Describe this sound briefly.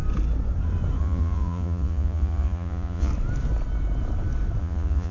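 Steady low road and engine rumble inside a moving car's cabin, with a few light knocks and rattles.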